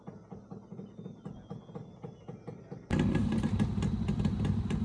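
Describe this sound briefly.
Motorcycle engine idling with an even, steady beat.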